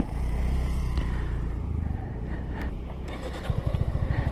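Suzuki V-Strom SX 250 single-cylinder motorcycle engine running under the rider, with a sharp click just after the start. Its beat grows louder about three and a half seconds in.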